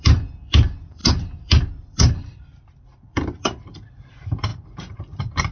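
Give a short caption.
Lump hammer striking a grey polypropylene catapult fork clamped in a vise.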